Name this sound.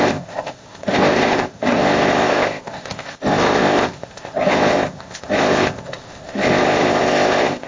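sewing machine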